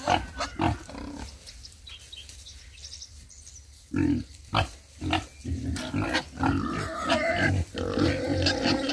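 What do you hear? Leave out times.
Domestic pigs grunting repeatedly.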